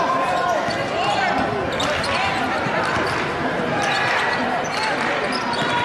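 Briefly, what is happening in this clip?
Basketball being dribbled on a hardwood court in a large gym, with scattered voices from a sparse crowd.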